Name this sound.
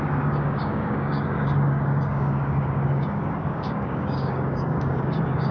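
vehicle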